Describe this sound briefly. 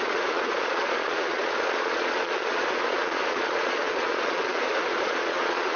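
Wide river flowing, a steady even rush of moving water with no breaks or changes.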